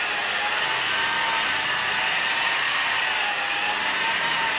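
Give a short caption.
Electric car polisher running with a compound-loaded foam pad on fresh paint, a steady whine whose pitch wavers.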